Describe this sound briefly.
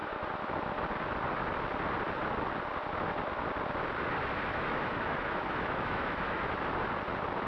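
Twin electric ducted fans of a Freewing 737-800 model jet, heard from an onboard camera. They whine at taxi power.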